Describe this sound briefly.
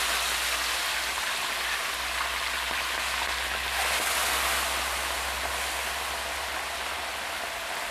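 Whole mojarra fish deep-frying in very hot oil in an enamel pot, a steady sizzling hiss.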